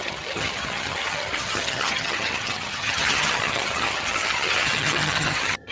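Small waves washing and lapping on a pebble shore and rocks, a steady rush of water, with a low rumble added from about one and a half seconds in. The sound drops out for an instant near the end.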